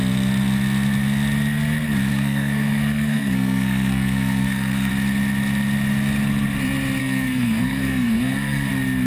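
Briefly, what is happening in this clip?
Twin-cylinder race motorcycle engine running hard at high revs, heard from on board with wind noise. Its pitch holds steady.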